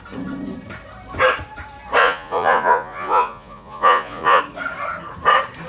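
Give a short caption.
Dogs barking over and over in short, repeated barks.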